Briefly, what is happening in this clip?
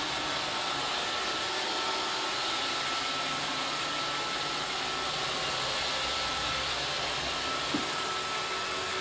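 iRobot Roomba 532 robot vacuum running across a wooden floor: a steady whir from its vacuum motor and brushes with a thin, steady whine on top, and a few faint knocks.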